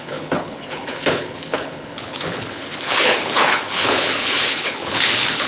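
A cardboard box being opened and unpacked. It starts with a few light knocks as it is handled on the desk, and from about halfway in there is a longer scraping, rubbing rustle as the styrofoam insert slides out of the box.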